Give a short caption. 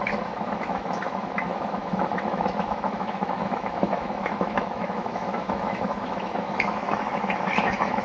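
Chips deep-frying in hot oil in a mini deep fat fryer with its lid closed: a steady bubbling sizzle with scattered small pops and crackles. This is the first fry at about 160 °C.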